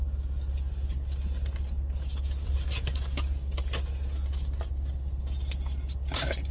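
Steady low hum of an idling car engine heard inside the cabin, with a few light clicks and rustles of packaging being handled.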